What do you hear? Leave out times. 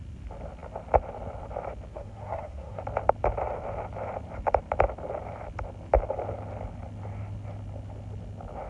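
A tabby cat pawing and biting at a charger cord on dry dirt: scratchy scuffling with a handful of sharp knocks, over a steady low hum.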